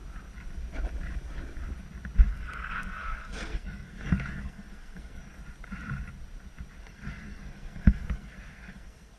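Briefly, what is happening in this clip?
Snowboard riding down through snow, heard from an action camera on the rider: a low rumble full of small bumps.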